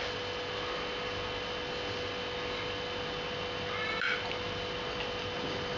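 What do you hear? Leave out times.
A steady hum holding one pitch.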